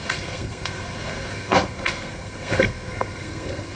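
Plywood wire soap cutter worked through a round cake of soap: a few light taps and one sharp wooden knock a little under halfway through.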